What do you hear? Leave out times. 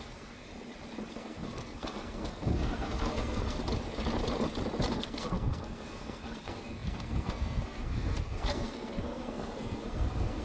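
Mountain bike rolling fast over dirt and rock: continuous tyre rumble and clattering of the bike over bumps, with wind buffeting the microphone.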